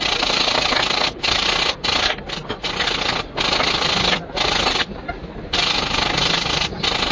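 Wooden blocks rubbed by hand on sandpaper to smooth their rough sides: a scratchy rasping in repeated strokes of about half a second to a second each, with short breaks between.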